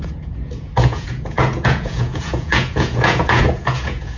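Stiff paper greeting cards being handled, slid and set down on a pile: a quick run of about eight short rustles and light taps of card against card and table.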